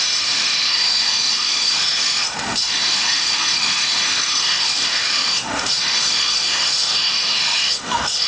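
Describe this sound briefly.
Steel sword blade ground against a spinning grinding wheel: a steady, high-pitched grinding hiss, with a few brief dips.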